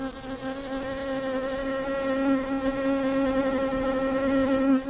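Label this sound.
bee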